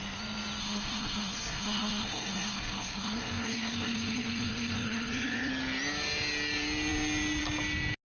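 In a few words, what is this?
RC plane motor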